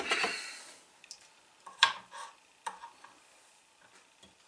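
Handling clatter and a few separate light clicks and knocks as metal scope-ring alignment bars are lifted from a hard plastic kit case and set into rifle scope rings. The loudest knock comes about two seconds in, and two more come near the end.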